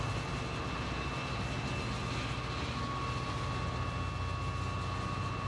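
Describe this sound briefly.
Diesel commuter locomotive engine running steadily.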